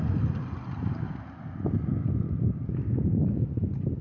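Wind buffeting the microphone, an irregular loud rumble, with a few faint footstep clicks on a concrete sidewalk during a dog walk.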